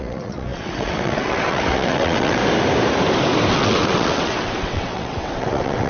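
Small waves breaking in the shallows and washing up over a sandy beach: a rushing surf that builds from about a second in, eases off, and surges again as another wave comes in near the end.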